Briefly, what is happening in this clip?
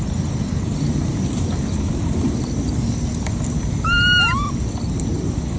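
Steady low outdoor rumble with a faint steady high tone above it, broken by a few short pitched animal calls that rise and fall.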